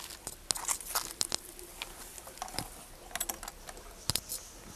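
Footsteps crunching on a gravel and dry-leaf trail: irregular crunches and clicks, with clusters about a second in, past the three-second mark and again near four and a half seconds.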